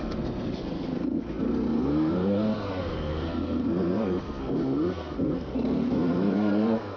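Dirt bike engine heard close from the rider's on-board camera, revving up and down again and again as the throttle is worked, with a brief drop in power a little over a second in and again near the end.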